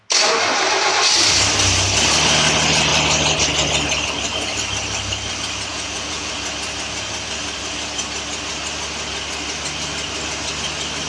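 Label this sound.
truck engine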